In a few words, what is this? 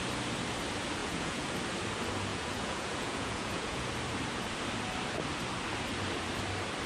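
waterfall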